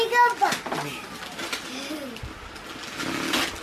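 Speech in a small room: a woman says "box" at the start, followed by quieter children's voices, with a brief noisy rustle near the end.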